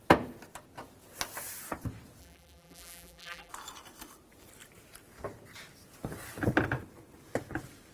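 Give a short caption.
Plastic push-pin retainers being pressed and locked into a plastic radiator core support cover: scattered sharp clicks and snaps at irregular intervals, with quiet handling of the plastic in between.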